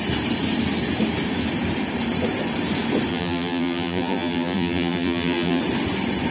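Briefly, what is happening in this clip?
Indian Railways passenger coaches rolling past, a steady noise of steel wheels running on the rails.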